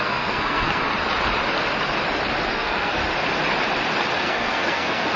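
A small mountain stream rushing and splashing over rocks, a steady, unbroken noise.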